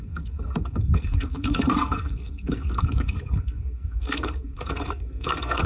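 Water splashing in several short bursts, over a steady low rumble.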